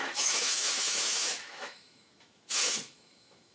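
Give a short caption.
Aerosol spray paint hissing onto a canvas in bursts.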